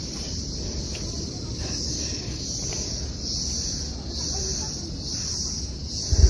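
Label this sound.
insects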